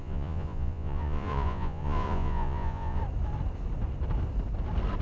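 Wind rumbling on the microphone of a moving car, mixed with tyre and road noise. A faint wavering whine rises over it for a couple of seconds in the middle.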